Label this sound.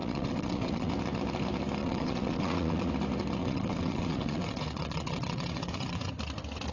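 car engine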